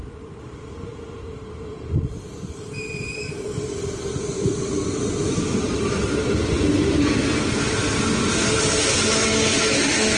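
Trenord ALe 582 electric multiple unit running into the station and past along the platform, its wheels rumbling on the rails and growing steadily louder as it comes alongside. There is a low thump about two seconds in and a short high squeal just after.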